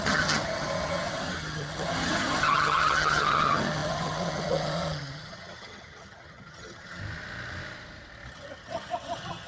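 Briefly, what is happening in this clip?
Kia and Land Rover engines revving hard, rising and falling.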